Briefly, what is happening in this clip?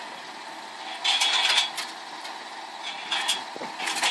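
Old tractor running steadily while its mounted ditch-cleaning boom and bucket work. Short bursts of metal clatter come from the arm.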